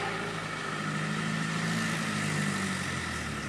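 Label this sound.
turboprop, car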